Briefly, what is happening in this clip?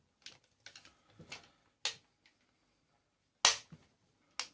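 A string of irregular sharp clicks and taps of hard plastic and metal parts and tools being handled while a steam iron is dismantled.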